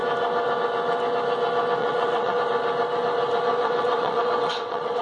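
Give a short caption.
Model railroad freight train moving slowly along layout track.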